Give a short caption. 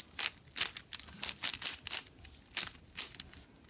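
Plastic 5x5 Rubik's cube with its layers turned quickly by hand: rapid clattering clicks and scraping in flurries.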